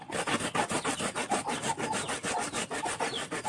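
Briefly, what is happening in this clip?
Peeled cassava being rubbed by hand on a metal grater into a plastic basin: a fast, continuous rasping of repeated strokes, stopping briefly a few times.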